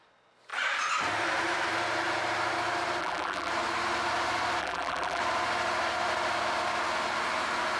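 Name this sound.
motorcycle engine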